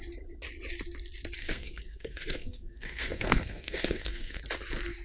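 Irregular rustling and crunching of footsteps through woodland undergrowth and leaf litter, with padded jacket fabric brushing close to the microphone.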